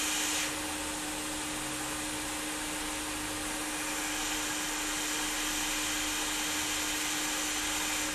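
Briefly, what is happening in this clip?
Hot air rework station blowing a steady airy hiss over a laptop motherboard, with a steady hum underneath, while a component is soldered. The hiss grows and fades several times as the airflow shifts.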